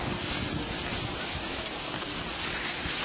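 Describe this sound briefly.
Wind buffeting the microphone of a camera carried by a moving skier, a steady heavy rumble, mixed with the hiss of skis sliding over packed snow.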